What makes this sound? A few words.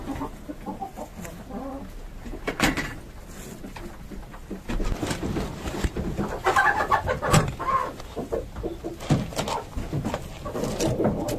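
rabbit hutch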